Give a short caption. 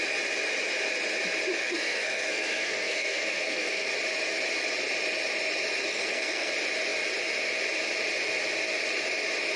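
Blow dryer running steadily on a puppy's fur.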